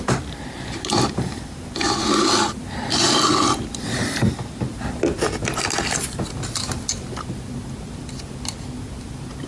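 1:64 die-cast Hot Wheels toy trucks being handled and set down on a tabletop. Soft rubbing and scraping as they are slid into place about two to three and a half seconds in, then a run of light clicks and taps.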